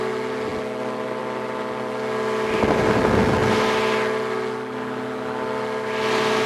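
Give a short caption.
Aerochute powered parachute's engine and propeller droning steadily in flight, at one even pitch.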